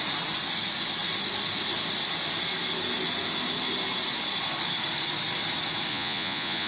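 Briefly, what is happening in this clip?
Sawmill band saw running and cutting wood: a loud, steady high hiss, with four sharp knocks along the way.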